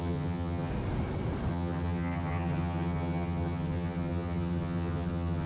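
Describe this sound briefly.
Insects trilling steadily in one continuous high-pitched drone, over a low, uneven rumble.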